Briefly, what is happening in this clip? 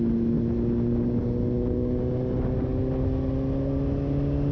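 Honda CBR600RR's inline-four engine running at cruising revs under wind rush.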